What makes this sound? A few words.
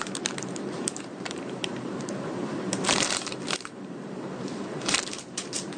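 plastic bag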